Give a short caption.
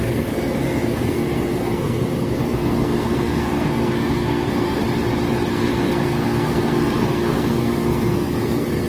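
Package-type air-conditioning unit running, its condenser fans and compressor making a steady mechanical drone with a low held hum.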